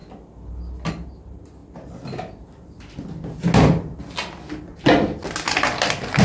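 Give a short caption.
Glass tea glasses and clear plastic containers being handled and set down on a table.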